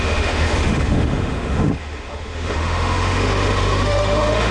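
Honda CBR600 F3's inline-four engine running, heard from the rider's helmet. The revs rise briefly, then the throttle shuts about two seconds in and the engine falls quiet for under a second before building up again.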